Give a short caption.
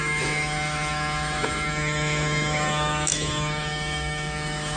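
Cordless hair clipper running with a steady buzz as it cuts hair.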